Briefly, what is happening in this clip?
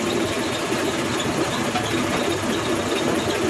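Steady mechanical hum of workshop machinery running.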